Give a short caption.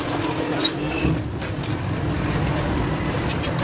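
Scattered metallic clinks and knocks of hand tools and steel parts as a Honda CG 125 motorcycle's rear wheel and brake rod are fitted, over a steady low hum.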